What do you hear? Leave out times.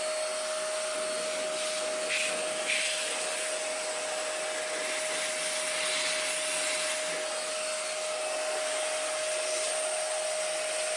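Ash vacuum cleaner running steadily, its motor giving a constant whine over the rush of air, sucking ash out of a pellet boiler's ash pan and firebox.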